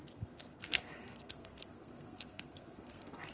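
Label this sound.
toy top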